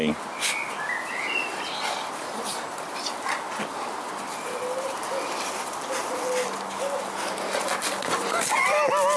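Boerboel puppies whimpering near the end in a quick run of short rising-and-falling whines. The background is quiet and outdoors, with a few faint bird chirps.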